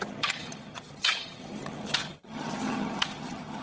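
Scattered light knocks and scuffs from two stick fighters moving about with their sticks on asphalt, over a steady low hum. The sound drops out for a moment just past halfway.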